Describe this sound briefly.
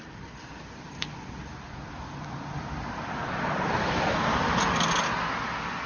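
A car passing on the road alongside.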